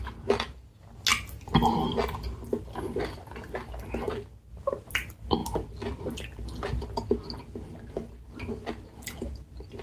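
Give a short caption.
A person chewing and eating fufu dipped in okra soup, close to the microphone: quiet, wet mouth sounds with many short clicks and smacks.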